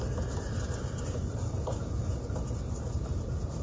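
Hand screwdriver turning a screw into the plastic back casing of an iRobot Braava Jet m6 mop robot: faint scratching and rubbing with scattered small clicks, one a little sharper a little under two seconds in.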